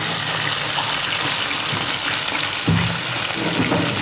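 A flour-coated piece of fermented sour pork (som moo) frying in shallow oil in a pan: a steady sizzle, with a faint click about three seconds in.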